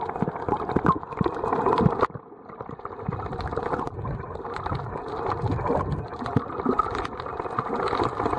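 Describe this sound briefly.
Muffled underwater water noise picked up by a snorkeler's submerged camera: a steady crackling rush.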